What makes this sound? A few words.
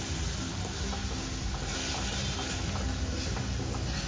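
sizzling pan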